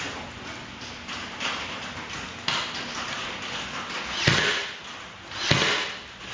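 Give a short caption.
Steady rain noise with small knocks of wooden boards being handled.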